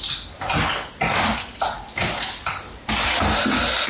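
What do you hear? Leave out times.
Hands squeezing and mixing raw chicken pieces in a thick marinade in a bowl: faint, irregular wet squelching.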